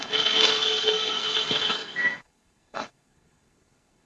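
Surgical power drill running steadily for about two seconds, drilling the hole for a proximal screw through a femoral plate, then a brief short burst near the end. Faint and heard through a video call.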